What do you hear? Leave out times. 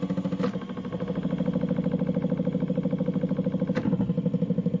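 Small electric motor of a modified Miele W1 toy washing machine running with a steady hum as it turns the drum.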